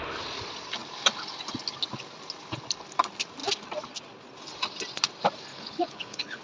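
Samosas deep-frying in hot oil in a kadai: irregular crackling and popping.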